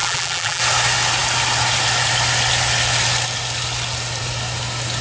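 Water pouring from a pitcher into a Dutch oven of fish carcasses, a steady hiss that eases about three and a half seconds in, over a steady low hum.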